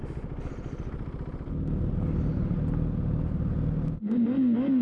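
Motorcycle engine running while riding, with wind noise, getting louder about one and a half seconds in. Near the end it cuts off abruptly and a wavering pitched sound takes over.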